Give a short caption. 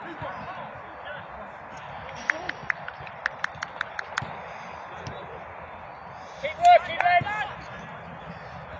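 Footballers calling and shouting to each other across an outdoor pitch, over a steady hum of outdoor noise.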